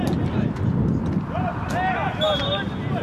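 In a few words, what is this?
shouting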